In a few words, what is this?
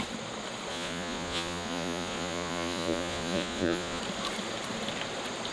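knocks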